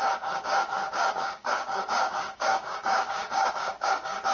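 Hand saw cutting a finger-joint cheek down to the depth line in poplar, in short, quick back-and-forth strokes, about four a second.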